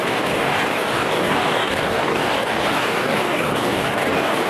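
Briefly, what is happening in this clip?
Steady road and wind noise from inside a moving vehicle cruising along a highway, with no engine changes or distinct events.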